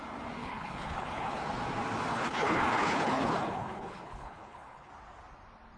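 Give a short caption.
A BMW 750Li sedan driving past.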